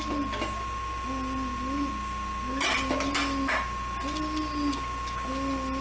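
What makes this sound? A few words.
baby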